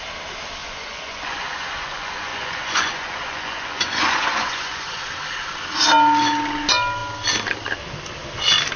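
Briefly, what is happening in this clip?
Hot oil sizzling steadily in a wok as sticks of kurkure dough deep-fry.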